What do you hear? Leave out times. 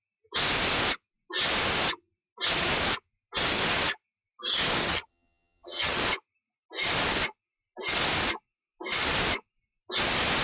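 Barn owl owlets giving rhythmic harsh hissing food-begging calls, the so-called snoring.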